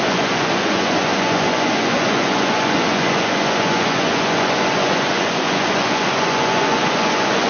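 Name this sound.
car wash dryer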